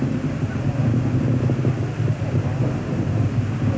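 Steady low hum and hiss of a broadcast audio channel with no voice on it.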